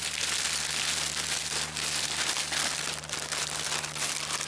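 A plastic Ziploc bag crinkling continuously as a small whole chicken inside is shaken and massaged to coat it in dry seasoning.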